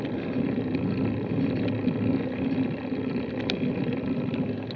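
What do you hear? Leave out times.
Steady rumbling riding noise from a bicycle climbing slowly on a steep road, picked up by a bike-mounted camera, with scattered light ticks.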